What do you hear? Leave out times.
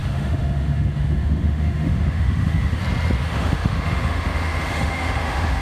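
Diesel engines of a ballast regulator and a track tamper at work on the rail line.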